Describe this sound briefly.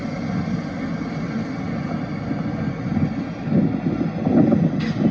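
City street traffic.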